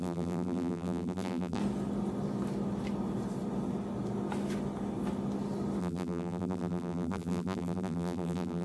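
Coarse panko breadcrumbs rustling and crunching softly as gloved hands press them onto a chicken roll in a metal tray, with a few faint clicks, over a steady low hum.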